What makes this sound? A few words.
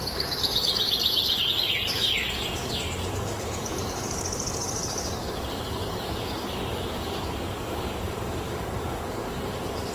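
bird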